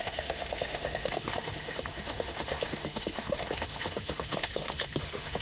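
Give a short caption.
Water poured from a plastic bottle into a cooking pot.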